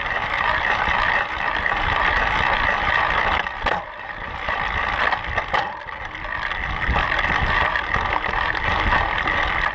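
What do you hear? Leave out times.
Mountain bike rolling fast over a dirt singletrack: tyre noise on dirt with the bike and camera mount rattling and knocking over bumps, and wind on the microphone.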